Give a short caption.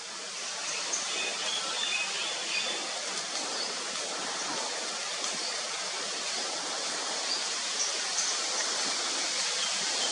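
Steady outdoor rushing noise.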